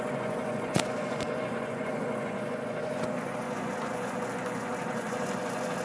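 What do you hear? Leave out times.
Small metal lathe running steadily under power with a motor whine and gear hum while threading an acrylic pen body.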